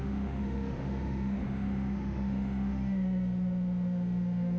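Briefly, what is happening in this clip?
A 302 Ford V8 inboard in a 1974 Century Resorter boat, running through Hardin marine mufflers.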